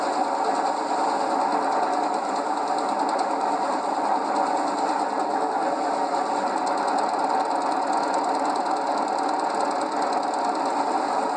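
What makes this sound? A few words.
threshing machine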